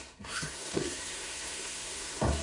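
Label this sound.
water tap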